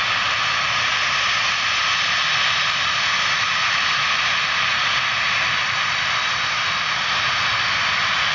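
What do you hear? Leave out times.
The four D-18T turbofan engines of an Antonov An-124-100 taxiing: a steady jet whine with several high held tones over a continuous rushing noise.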